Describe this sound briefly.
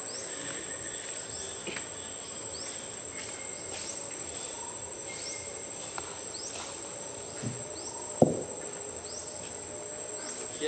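Insects in woodland droning with a steady high-pitched tone.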